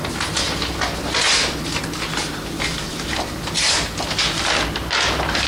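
Pen writing on notebook paper in many short scratching strokes, with a few louder paper rustles, over a faint low hum.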